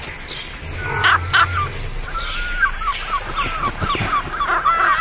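Bird calling: two louder calls just over a second in, then a rapid run of short, high yelping notes, about three or four a second.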